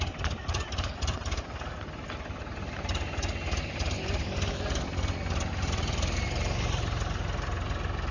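Tractor engine running, pulsing unevenly for about two seconds and then settling into a steadier run.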